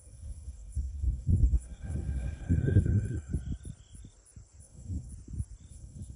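A rooster crowing once, about one and a half seconds in, the call lasting a little over a second. Low rumbling thumps come and go throughout, with faint regular insect chirps behind.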